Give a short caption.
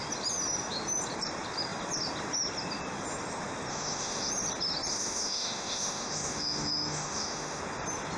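Small songbirds chirping and twittering, many short high calls overlapping, over a steady background hiss.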